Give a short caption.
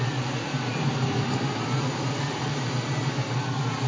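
Steady rush of air around a Grob sailplane's cockpit in gliding flight on final approach, with no engine. Faint tones wander up and down in pitch above the rush.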